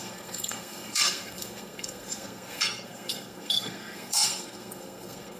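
Forks clinking and scraping against dinner plates while eating, about five sharp clinks spread a second or so apart.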